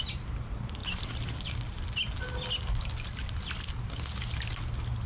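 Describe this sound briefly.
Small songbirds chirping in short quick series, with splashing and wing flutters as they bathe in a stone birdbath, over a low steady hum.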